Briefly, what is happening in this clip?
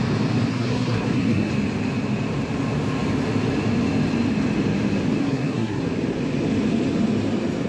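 Old Dutch 'Hondekop' (NS Mat '54) electric multiple unit pulling out and rolling past.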